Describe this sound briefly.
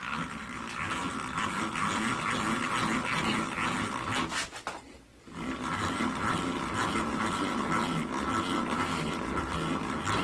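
Restored two-speed enclosed breast drill being hand-cranked, its gears whirring with a steady grinding tone.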